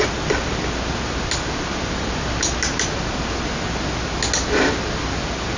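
A few faint, scattered clicks of a computer mouse and keyboard, some in quick pairs, with quiet in between.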